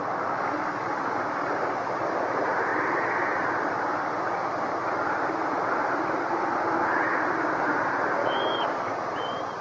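Wind ambience for a winter night scene: a steady rushing noise that swells and eases slowly, with two brief high chirps near the end.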